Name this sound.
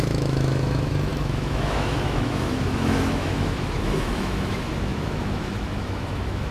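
level crossing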